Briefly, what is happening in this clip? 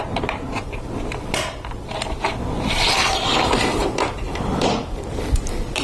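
Hard plastic LEGO Technic parts being handled and pressed together: several sharp clicks as bushings and a curved thin lift arm are fitted.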